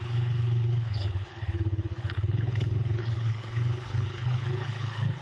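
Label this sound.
motorcycle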